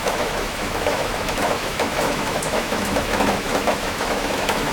Storm, Malvern, UK
A real-time experience of a storm front that crossed England from the south, the right side of the sound image. The recorder was inside my garage with the metal door open in the horizontal position catching the rain drops. I can be heard in the first moments frantically sweeping out the flood water flowing down the drive from the road above. This is unashamedly a long recording providing the true experience of a long event.
The recorder and microphones were on a chair up under the door to avoid the gusty rain and protected inside a rucksack. The mics were in my home made faux fur wind shield. I used a MixPre 6 II with 2 sennheiser MKH 8020s.